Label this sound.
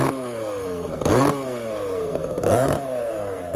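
chainsaw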